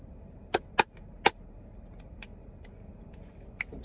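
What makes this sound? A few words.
hand claps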